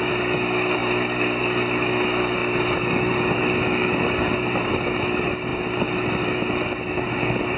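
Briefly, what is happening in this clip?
Small boat's motor running at a steady pace, a constant hum.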